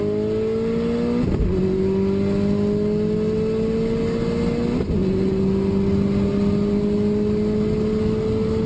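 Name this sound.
car engine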